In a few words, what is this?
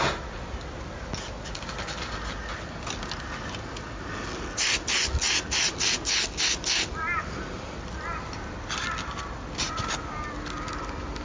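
spray can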